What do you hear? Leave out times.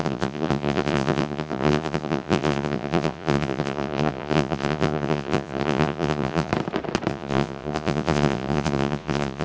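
A star mine fireworks barrage heard from a distance: many aerial shells bursting in quick succession, a dense, continuous rattle of overlapping bangs.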